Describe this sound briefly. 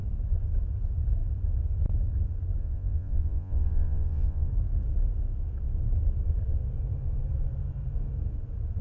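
Citroën Xantia driven hard on a winding road, heard from inside the cabin: a steady low rumble of engine and tyres, with the engine note shifting in pitch several times. A few short knocks sound over it.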